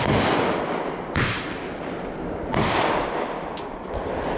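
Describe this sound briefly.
Aerial fireworks going off.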